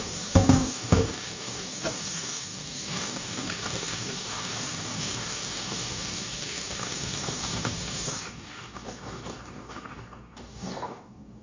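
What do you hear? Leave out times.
Kitchen faucet running onto diced raw potatoes in a stainless steel colander as they are rinsed.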